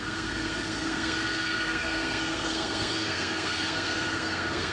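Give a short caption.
Boeing 777-200ER's twin turbofan engines running at low thrust as the airliner taxies past, a steady jet noise with a constant high whine over it.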